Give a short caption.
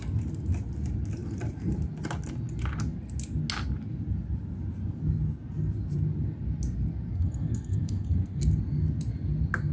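Small metal engine parts clinking and clicking as they are handled and fitted, in scattered sharp clicks.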